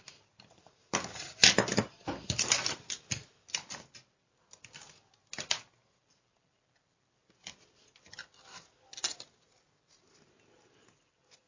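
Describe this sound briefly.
Handling noise of LCD monitor parts: irregular clicks, knocks and rattles of circuit boards, plastic cable connectors and the metal chassis frame being moved and fitted together.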